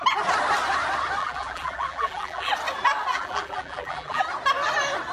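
Several young women laughing hard together, their laughs overlapping in a loud, continuous fit of giggling.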